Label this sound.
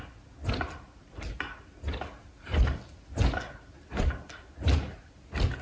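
wooden sword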